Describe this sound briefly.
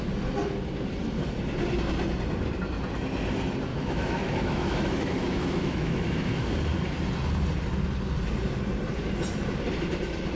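Double-stack intermodal freight cars rolling past on the main track: a loud, steady rumble and clatter of steel wheels on the rails.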